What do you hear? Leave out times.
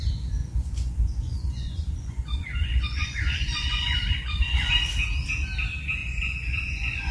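Forest ambience: several birds chirping and calling, with a few long trills of rapid notes.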